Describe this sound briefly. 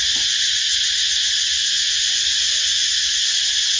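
Cicadas buzzing in one steady, unbroken high-pitched drone that neither rises nor falls.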